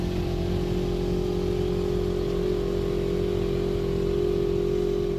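A side-by-side utility vehicle's engine running at a steady speed while driving over snow, heard from inside the cab as an even drone.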